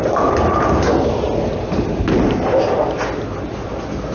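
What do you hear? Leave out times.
Bowling alley ambience in a large hall: a few sharp thuds and knocks of balls and pins on the lanes, over a background murmur of distant voices.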